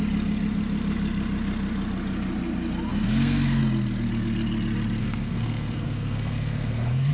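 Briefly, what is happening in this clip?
Straight-piped Audi R8 V10 running at low revs, with three short throttle blips that rise and fall in pitch.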